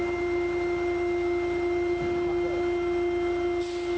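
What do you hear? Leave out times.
High-speed spindle of a stone CNC router whining at a steady pitch as its tool cuts a stone slab under water coolant.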